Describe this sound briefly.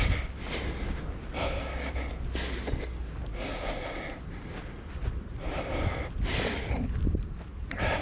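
A jogging runner breathing hard and rhythmically, with footfalls on grass and dirt path. The breathing is the sound of sustained running effort.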